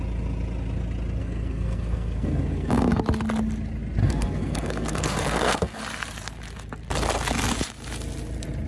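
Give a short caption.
A car tyre rolls over a series of objects.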